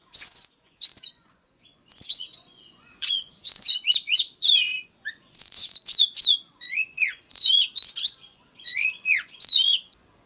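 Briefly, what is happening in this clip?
Oriental magpie-robin singing: a rapid stream of varied, sweet whistled phrases, broken by short pauses.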